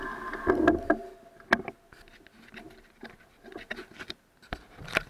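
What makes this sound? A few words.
bicycle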